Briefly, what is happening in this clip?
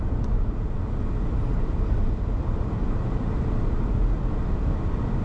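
Steady road noise inside a car cabin driving at highway speed, with a low hum that shifts in pitch a few times.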